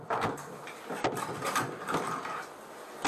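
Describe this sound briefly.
Drain-clearing machine working on a clogged drain line: a steady motor hum.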